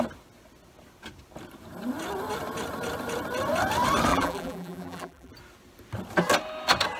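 Electric sewing machine stitching: the motor stops just after the start, then runs again for about two and a half seconds, rising in pitch as it speeds up, and stops. Near the end come a few clicks and short beeps.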